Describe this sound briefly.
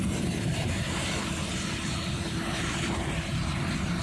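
Passenger train passing close at speed: a steady rumble of wheels on rail, with a run of sharp clicks as the wheels cross rail joints and points.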